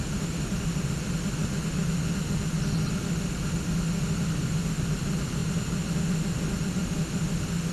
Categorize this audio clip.
Soundscapes > Nature